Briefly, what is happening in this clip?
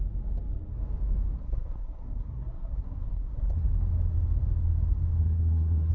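Steady low rumble of a moving vehicle in city road traffic: engine and road noise.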